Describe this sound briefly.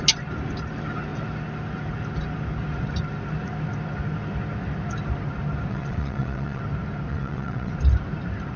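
Ford Fiesta Mk2 XR2's carburetted four-cylinder engine running steadily at cruising speed, heard from inside the cabin along with tyre and road noise.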